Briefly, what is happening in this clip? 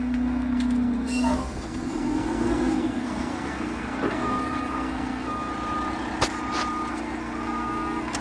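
Garbage truck engine running, with several loud thumps and clanks.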